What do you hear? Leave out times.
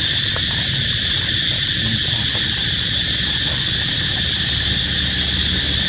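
Steady shrill insect drone, unchanging throughout, over a low rumble.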